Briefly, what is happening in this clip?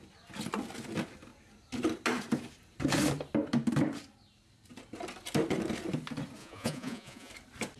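Plastic bottles being picked up and knocked about in a wooden crate: a long run of irregular knocks, clunks and rattles.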